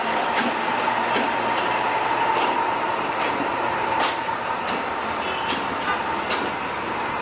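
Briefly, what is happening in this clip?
D19E diesel-electric locomotive running with a steady engine hum as it nears.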